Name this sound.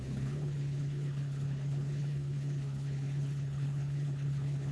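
motorcycle engine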